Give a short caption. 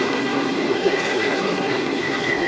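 Double-stack intermodal freight train rolling past, its steel wheels on the rails making a steady rumble with a constant high whine.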